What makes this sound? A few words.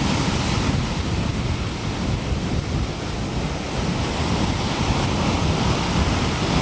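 ocean surf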